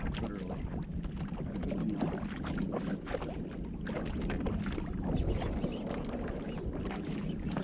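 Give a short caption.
Small waves lapping and slapping irregularly against the hull of a fishing boat, with wind buffeting the microphone.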